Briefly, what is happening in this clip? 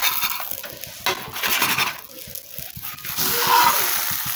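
Egg-and-vegetable batter paratha frying in ghee on a flat griddle (tawa).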